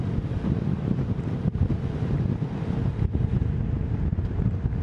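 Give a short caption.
Steady, loud wind noise buffeting the camera microphone on a road bike ridden at around 30 km/h.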